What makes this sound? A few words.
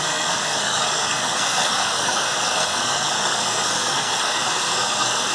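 angle grinder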